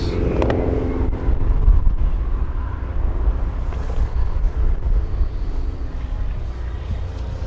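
Steady low engine rumble, with a faint droning tone in about the first second.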